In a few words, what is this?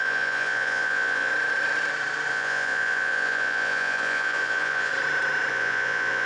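electric drill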